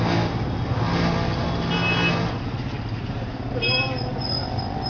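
Sugarcane juice machine running with a steady low hum as it dispenses juice from its spout, amid street traffic and voices. Short high tones sound about two and four seconds in.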